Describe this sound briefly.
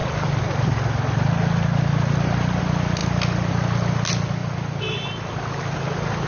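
Steady rushing of a stream spilling over rocks.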